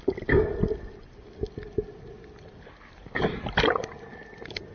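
Muffled underwater sound of a free diver moving through the water: faint water movement with scattered small clicks, and a louder gurgling splash about three to three and a half seconds in as the camera nears the surface.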